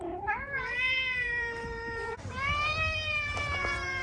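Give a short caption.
Several domestic cats meowing, a string of long drawn-out meows that rise and fall and sometimes overlap. A few sharp knocks come in among them.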